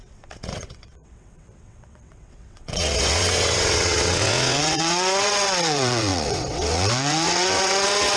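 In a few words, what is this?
chainsaw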